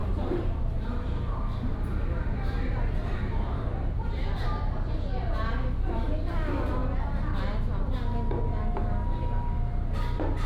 Sec., Zhongshan N. Rd., Tamsui Dist. - Inside the restaurant
Inside the restaurant, The sound of cooking, TV news sound